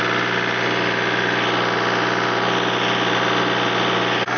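Small tractor's engine running steadily while clearing snow with its snowblower, with a brief break about four and a half seconds in.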